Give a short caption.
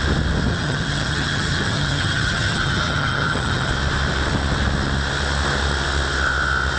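Multirotor drone's electric motors and propellers whirring steadily while it hovers, heard up close from its own onboard camera: a loud, constant whine with slight wavers in pitch.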